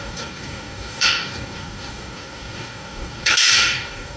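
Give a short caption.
Air rifles fired offhand, three shots.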